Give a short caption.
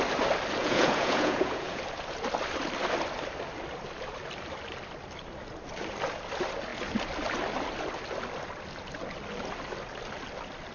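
Ocean waves breaking and washing up on the shore, a hissing wash of surf that swells and fades.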